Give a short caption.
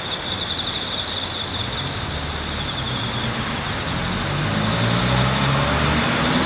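A steady chorus of insects chirping in fast, high-pitched pulsed trills.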